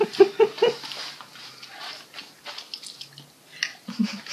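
Biting and chewing sounds from a girl eating a frozen fudge bar, with a few short vocal noises in the first second.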